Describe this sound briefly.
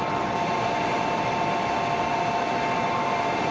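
A JR East 200 series Shinkansen trainset stands at the platform with a steady, loud hum of running equipment.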